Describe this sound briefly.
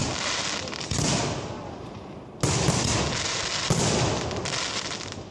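Aerial fireworks shells bursting.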